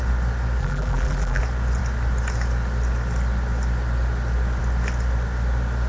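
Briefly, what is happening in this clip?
A steady low hum.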